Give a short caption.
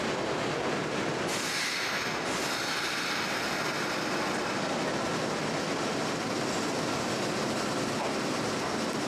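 Kintetsu limited express train running along a platform inside an underground station, a continuous rumble of wheels and motors that changes character several times.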